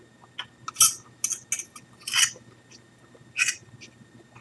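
Several short scrapes and clicks of table handling, about six in under four seconds: a fork against a plate and a paper napkin being handled.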